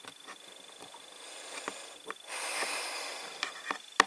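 Light taps of a plastic Littlest Pet Shop toy figure being hopped across a tabletop by hand, coming thicker near the end, with a breathy sniff in the middle.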